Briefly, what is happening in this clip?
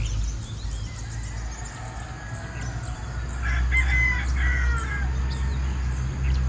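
Birds chirping and calling at dawn.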